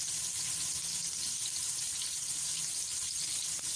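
Small pieces of raw chicken with onion and garlic sizzling steadily in butter in a pot, with a faint crackle, as the chicken is fried until it changes colour.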